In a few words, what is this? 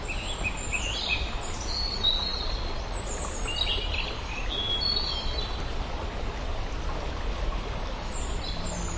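birds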